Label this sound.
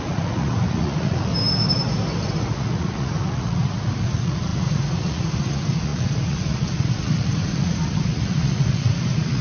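background noise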